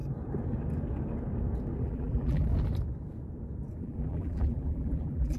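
Low, steady rumble of road noise heard inside a moving car's cabin, with a brief knock about two and a half seconds in.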